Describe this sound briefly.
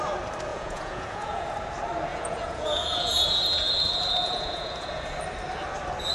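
Wrestling-hall din: overlapping shouts of coaches and spectators with thuds, and sustained referee whistle blasts from the mats.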